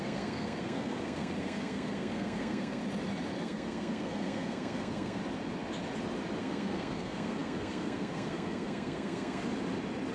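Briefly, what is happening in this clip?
Empty coal cars of a freight train rolling past, a steady noise of steel wheels running on the rails.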